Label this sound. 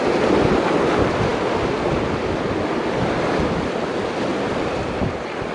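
ocean surf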